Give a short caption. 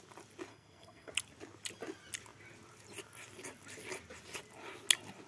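Close-miked chewing and mouth sounds of a person eating rice and pork by hand, with irregular sharp smacks and clicks.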